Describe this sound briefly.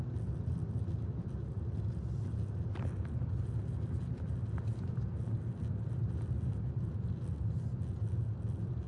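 Road and engine noise heard inside a moving car.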